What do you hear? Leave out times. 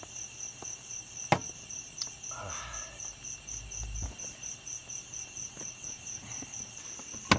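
Crickets trilling steadily in a fast, even pulse. Scattered small clicks and knocks of things being handled on a table sound over the trill.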